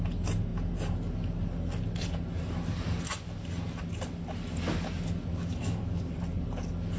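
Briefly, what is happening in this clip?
Close-up mouth sounds of eating a marinated octopus: wet sucking, smacking and chewing on the tentacles, heard as irregular clicks and smacks over a steady low hum.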